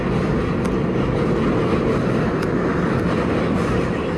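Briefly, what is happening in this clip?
Vintage R33 subway train running at speed: a steady, loud rumble of wheels on rail and traction gear, with a couple of faint clicks.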